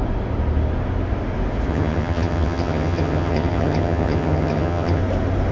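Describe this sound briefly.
Steady highway road noise heard inside a car's cabin: a low rumble of tyres and engine at cruising speed.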